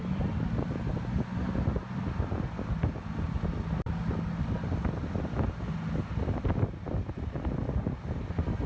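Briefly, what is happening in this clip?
Wind buffeting the microphone on the open top of a moving vehicle, over a steady bed of vehicle and traffic noise.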